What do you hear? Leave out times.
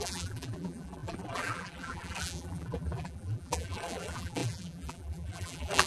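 Water being worked through a wet, soaked area rug during washing: irregular swishes and trickles of water.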